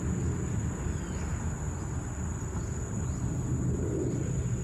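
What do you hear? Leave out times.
Evening outdoor ambience: crickets trilling in one steady high note over a low, even rumble.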